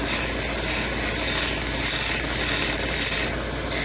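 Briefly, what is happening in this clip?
A cabbing machine's motor and wheels running steadily while a dopped stone cabochon is held against a fine pre-polish wheel. The stone rubs on the wheel in repeated uneven strokes as it is worked over the surface.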